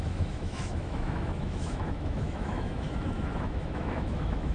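Steady low rumble of a car driving.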